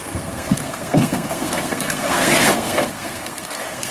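Gear being loaded into a canoe: a thump about a second in as a pack goes down in the hull, then a rustling scrape of bags being shifted around two to three seconds in.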